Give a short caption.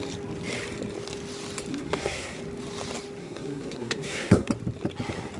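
Bubble wrap crinkling and rustling as it is folded around a small cardboard box and the bundle is rolled over a wooden table.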